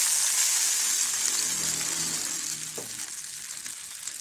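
Tamarind sauce hitting hot garlic oil in a wok, sizzling loudly and steadily dying down as the liquid cools the pan, with chopsticks stirring. A single light knock about three seconds in.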